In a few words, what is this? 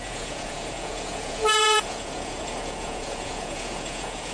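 train horn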